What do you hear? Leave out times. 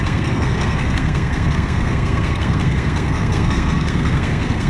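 GRU 20 diesel locomotive working hard as the passenger train accelerates, with a steady heavy rumble.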